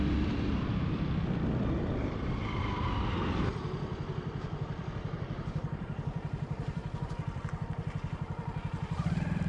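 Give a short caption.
Hero Super Splendor's single-cylinder four-stroke motorcycle engine running under way.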